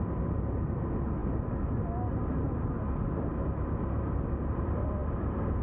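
KTM motorcycle cruising at a steady speed of about 50 km/h: a continuous heavy wind rumble over the microphone with the engine running underneath.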